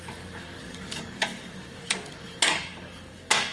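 About half a dozen scattered clicks and knocks as a TIG torch cable and its plug are handled and fed through to the negative terminal inside a multiprocess welder's side compartment, the two loudest in the second half, over a steady low hum.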